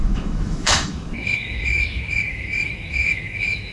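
A sharp swish about a second in, then a steady high-pitched trill that pulses about three times a second and runs on to the end.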